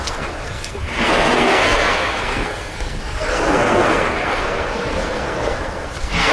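Small waves washing up on a sand beach at the water's edge, three gentle swells of surf a couple of seconds apart.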